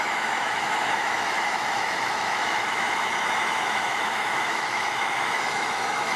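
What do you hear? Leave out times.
Handheld heat gun running steadily, its fan giving a constant rush of air with an even whine over it.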